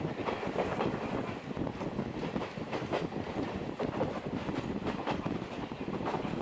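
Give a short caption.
Steam-hauled passenger train running along the track, heard from aboard: a steady rumble with the wheels clattering in irregular clicks and knocks over the rail joints.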